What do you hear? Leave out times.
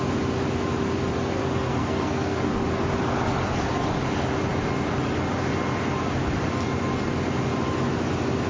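Steady mechanical drone.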